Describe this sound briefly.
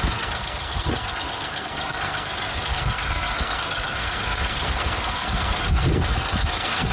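Suzuki Carry DD51B kei dump truck's small three-cylinder engine idling while the hydraulic tipper bed is lowered.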